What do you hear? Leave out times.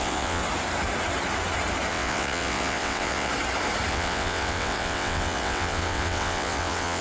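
Shallow river water rushing steadily over rocks and broken concrete slabs.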